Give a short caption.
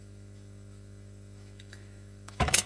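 Small clicks and taps of paper craft pieces being handled and set down on a work table.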